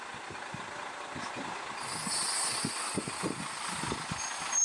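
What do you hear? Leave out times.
CR70 diesel railcar running as it rolls slowly along the station track.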